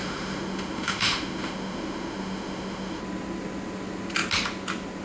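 A few faint, sharp clicks from a computer keyboard or mouse at the desk: a couple about a second in and a short cluster about four and a half seconds in, with quiet room tone between.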